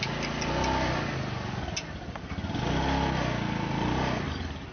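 A motorbike engine swelling and fading twice as it passes, its pitch bending up and down, with a few short high ticks near the start.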